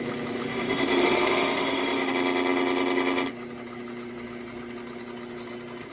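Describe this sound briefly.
Lathe running steadily while a cutting tool faces off the ribs of a UHMW plastic track drive sprocket, the cut adding a noisy scrape over the motor's hum.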